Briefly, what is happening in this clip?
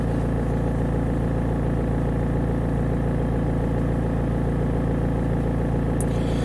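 Four-cylinder Bosch common-rail diesel engine idling steadily at about 850 rpm. The idle is even: a cylinder balance test taken at this idle gives per-cylinder speeds and fuel corrections close to zero, which is taken to mean the injectors are in good order.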